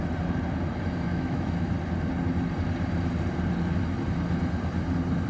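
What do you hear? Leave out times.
Kubota rice combine harvester working through standing paddy: its diesel engine and cutting and threshing gear run steadily with a strong low hum.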